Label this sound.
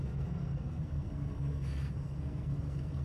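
bus engine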